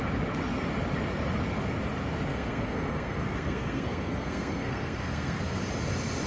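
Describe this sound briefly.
Container freight train rolling across a steel truss railway bridge: a steady rumble of wagons.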